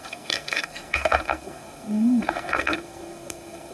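Clicks and rustles of cosmetic packaging being handled and a plastic lip-tint tube being picked up. They come in two short bursts, one about a second in with a sharp loudest click, and another around two and a half seconds in.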